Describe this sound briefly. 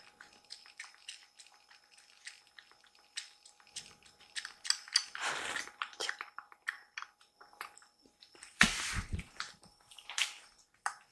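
A kitten suckling milk from a feeding bottle: fast, faint, irregular wet clicking of its mouth on the rubber nipple.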